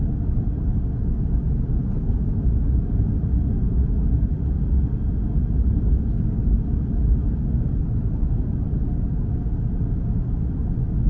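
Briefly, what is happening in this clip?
Steady low rumble of a KTM ETS Class 93 electric multiple unit running on the line, heard from inside the passenger cabin.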